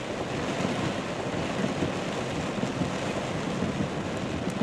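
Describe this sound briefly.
Heavy rain falling on a car's roof and windshield, heard from inside the car: a steady, dense hiss that does not let up.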